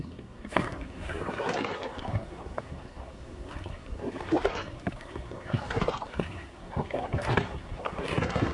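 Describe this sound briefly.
Oars of a small inflatable dinghy being rowed.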